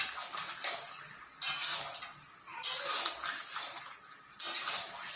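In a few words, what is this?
spatula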